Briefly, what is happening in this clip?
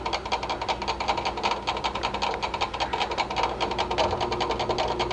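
A hamster chewing and gnawing food: very fast, fine crunching clicks in long runs, broken by a few short pauses.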